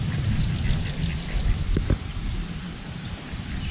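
Outdoor ambience by a pond: a low rumble of wind on the microphone, faint bird chirps about a second in, and a single sharp click about two seconds in.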